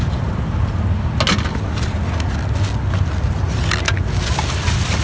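Metal serving tongs clattering, then a styrofoam takeaway box snapped shut about four seconds in, over a steady low background rumble.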